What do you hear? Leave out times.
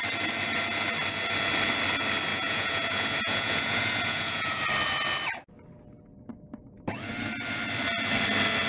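Moulinex electric mini chopper motor whining as it grinds roasted peanuts into a smooth paste. It runs in four bursts with three short stops between them, and its pitch sags slightly during the longer runs.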